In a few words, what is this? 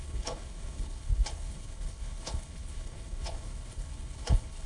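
clock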